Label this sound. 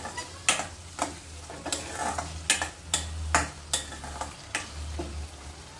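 stirring spoon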